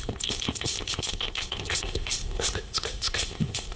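Rapid, irregular small clicks and crackles close to the microphone.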